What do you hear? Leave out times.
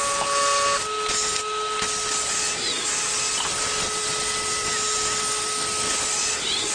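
Plasma cutter arc hissing as a CNC plasma table cuts 3/16-inch mild steel.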